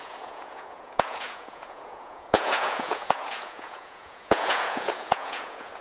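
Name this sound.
firework battery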